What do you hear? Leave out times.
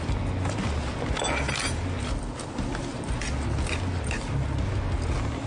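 Forks clicking and scraping against metal serving trays of chili cheese fries during eating, in scattered short clinks over a low room hum.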